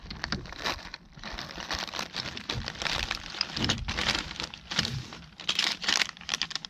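Plastic mailer bag crinkling and rustling as it is opened by hand and the plastic-bagged fishing corks inside are pulled out and handled.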